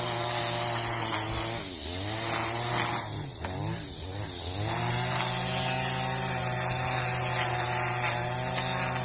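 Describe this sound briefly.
Stihl FS 94 R two-stroke string trimmer edging grass along a concrete sidewalk, running steadily at high throttle.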